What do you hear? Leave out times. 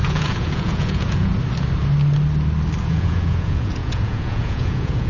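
Steady low rumble of motor traffic on the road beside the stall.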